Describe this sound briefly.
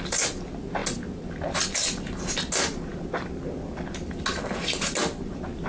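Close-up eating sounds of chilled ramen.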